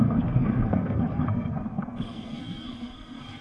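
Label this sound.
scuba regulator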